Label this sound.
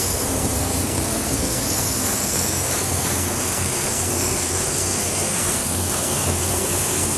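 spray gun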